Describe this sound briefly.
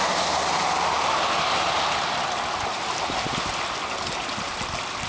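Small creek water running over a short drop between grassy banks: a steady rushing and gurgling.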